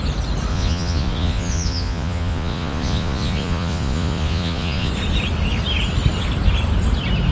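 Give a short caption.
Outdoor bird ambience: many small birds chirping over a steady low rumble.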